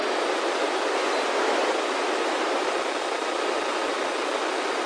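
Steady FM static hiss from a handheld VHF radio receiving the ISS downlink on 145.800 MHz, the station's voice lost in noise: poor reception with electromagnetic interference.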